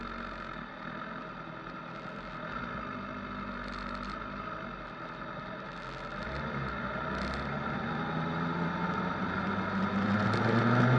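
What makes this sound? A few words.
vehicle engine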